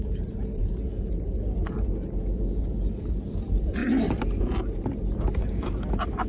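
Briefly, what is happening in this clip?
Steady low rumble of a jet airliner's engines and airframe heard from inside the cabin while the plane moves on the ground.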